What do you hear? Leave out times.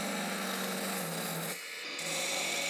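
Wood lathe running while a bowl gouge cuts the inside of a narrow wooden goblet bowl: a continuous rasping cut over the motor's steady hum.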